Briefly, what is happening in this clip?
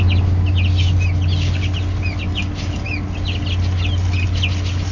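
A flock of young chickens peeping and cheeping, with many short high chirps coming thick and fast throughout, over a steady low hum.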